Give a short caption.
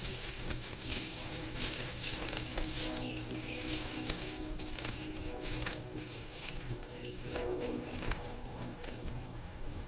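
Herb scissors snipping lemon verbena sprigs, a run of small clicks and crisp leaf rustles.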